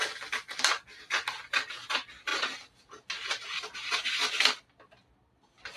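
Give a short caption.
Sublimation transfer paper crinkling and rubbing against a towel as hands smooth and shift it on a heat press platen: irregular rustles and scrapes.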